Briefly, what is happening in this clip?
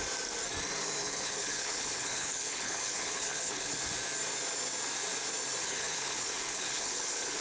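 Small electric mini bench grinder running steadily with a buffing wheel, a continuous motor whine that briefly dips in pitch a few times as a brass lamp part is pressed against the wheel to polish it.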